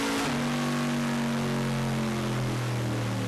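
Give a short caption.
A 289-cubic-inch small-block V8 in a 1964 Mercury Comet, running on Holley EFI on a chassis dyno, holds steady at about 2,200 rpm.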